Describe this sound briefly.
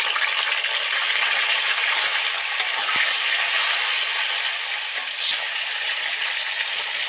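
Cauliflower florets frying in hot oil in a karahi: a loud, steady sizzle that starts suddenly as they go into the oil, with a few brief clicks over it.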